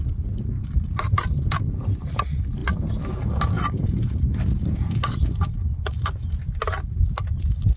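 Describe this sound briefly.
Perforated metal skimmer scraping and clinking against a metal pot while cooked rice is scooped from one pot into another.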